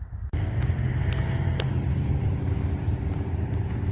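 A steady low engine hum that starts abruptly about half a second in, with two sharp clicks soon after.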